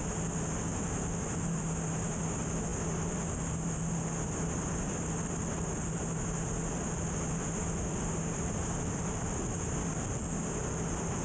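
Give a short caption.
Single-engine propeller airplane in level flight: a steady, unchanging engine and propeller drone with a steady high whine over it, mixed with wind rushing over the tail-mounted camera.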